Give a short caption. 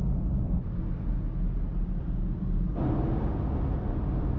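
Steady low road and engine drone inside a small 1.3-litre car cruising on a highway.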